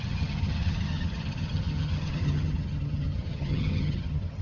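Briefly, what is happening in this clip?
Drag car engine running loudly at idle.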